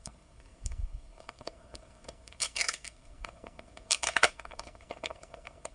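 Clear plastic protective film being peeled off an aluminum TV remote: quiet crinkling and small clicks, with two louder crackling rips about three and four and a half seconds in, and a soft thump about a second in.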